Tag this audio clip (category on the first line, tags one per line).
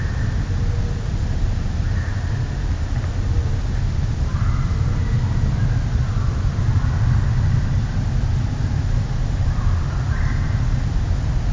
Soundscapes > Nature
field-recording
natural-soundscape
modified-soundscape
weather-data
data-to-sound
phenological-recording
Dendrophone
soundscape
nature
alice-holt-forest
raspberry-pi
sound-installation
artistic-intervention